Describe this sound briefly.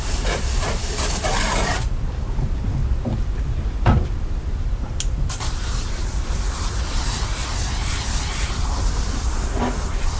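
Water jet spraying onto a wet rug with a steady hiss.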